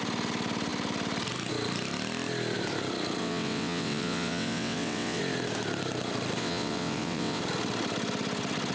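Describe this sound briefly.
A 5 hp Briggs & Stratton single-cylinder flathead engine running on an adapted, fully adjustable Tecumseh float-bowl carburetor while the carburetor is being adjusted.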